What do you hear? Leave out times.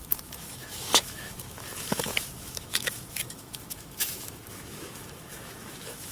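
Steel hand digger scraping and clicking against buried glass shards as it cuts into the soil, a scattered run of short scrapes and sharp ticks.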